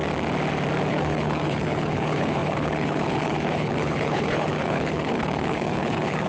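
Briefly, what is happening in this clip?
Light airplane's engine and propeller droning steadily in flight, heard from inside the cabin.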